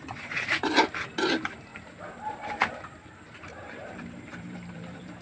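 Metal spoon scraping against a wok as beaten egg is stirred into cooking greens, several short scrapes in the first three seconds, quieter after.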